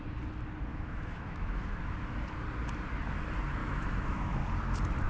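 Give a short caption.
Street traffic.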